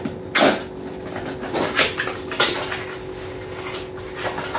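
Hard plastic knock about half a second in, then a couple of lighter clicks and taps as a power-station USB module is handled. A faint steady hum runs underneath.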